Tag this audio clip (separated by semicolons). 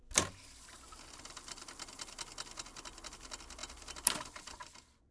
start; stop; turn; tape; play; spin; reel; machine